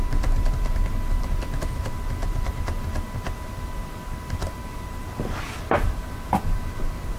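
Computer keyboard keys tapped in a quick run of light clicks, then a few louder separate clicks about five and a half and six and a half seconds in. A faint steady thin tone runs underneath.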